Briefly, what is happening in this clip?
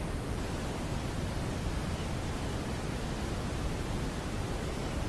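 A steady, even hiss of noise, fullest at the low end and unchanging in level.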